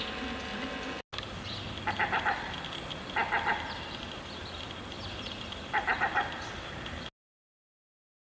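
Three short runs of a bird's call, each three or four quick notes, over a steady outdoor background hum. The sound cuts off abruptly a little after seven seconds.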